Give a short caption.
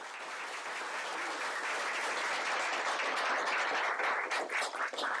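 Audience applauding.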